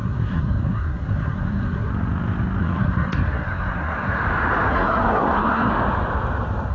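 Wind rumbling on the microphone, with a motor vehicle's engine running and passing; the noise swells about five seconds in.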